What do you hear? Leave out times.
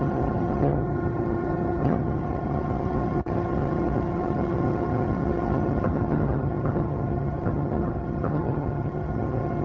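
Deslagging (slag-skimming) machine working over a ladle of molten iron in a steelworks: a loud, steady machine hum of several steady tones over dense plant noise, with scattered knocks and scrapes as the skimmer blade works the slag.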